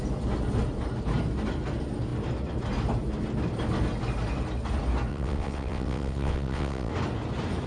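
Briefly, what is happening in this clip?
1948 electric mine locomotive running under power along the mine track, a steady rumble with continuous rattling and clatter of its wheels on the rails.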